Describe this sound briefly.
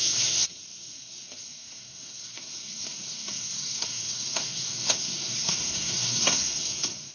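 Fillet steaks sizzling as they sear in hot oil in a frying pan: a dense steady hiss that jumps and drops abruptly several times.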